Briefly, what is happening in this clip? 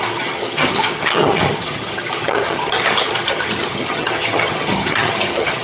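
Room noise as sheets of paper are handed around and rustled.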